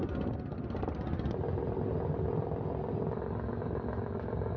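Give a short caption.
Wind rumbling steadily on the microphone on the open deck of a river launch, over a low engine drone.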